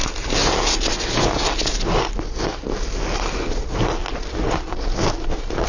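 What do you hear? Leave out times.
Frozen ice dusted with milk powder being chewed close to the microphone: a dense, unbroken run of crisp cracks and crunches.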